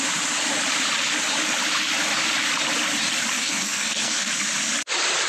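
Mountain stream rushing steadily over rocks, a loud, even wash of water with a momentary break about four and a half seconds in.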